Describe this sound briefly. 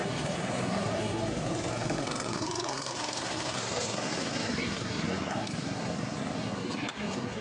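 A small engine running steadily.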